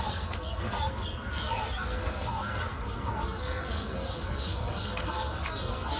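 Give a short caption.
Outdoor birdsong with several birds calling together.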